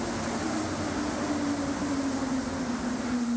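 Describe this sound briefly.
Montreal Metro AZUR rubber-tyred train running, heard from inside the car: a steady rumble and hiss.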